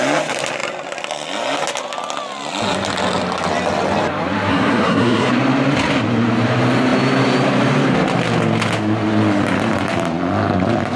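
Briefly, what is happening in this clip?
Rally car engine revving up and down through gear changes as it drives a stage, with sharp pops and crackles.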